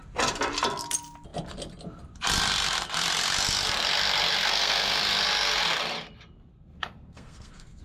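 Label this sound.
impact wrench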